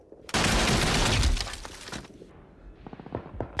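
Rapid automatic gunfire from a war film's battle soundtrack: a dense burst starting about half a second in and lasting nearly two seconds, a few scattered quieter shots, then another loud burst near the end.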